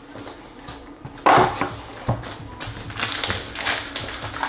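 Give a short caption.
Hands opening a cardboard card box and handling a plastic-wrapped pack inside: irregular taps and scrapes.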